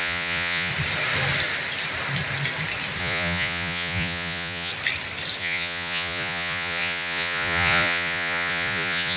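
Heavy rain pouring steadily in a strong wind, with scattered drops ticking on nearby surfaces and uneven gusts rumbling on the microphone.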